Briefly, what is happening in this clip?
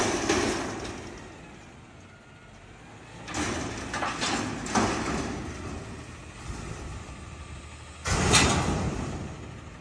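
Autocar ACX front-loader garbage truck's CNG engine running while the Heil Half/Pack's hydraulic arms hold a steel dumpster upside down over the cab to empty it. The dumpster bangs and clanks in several bursts.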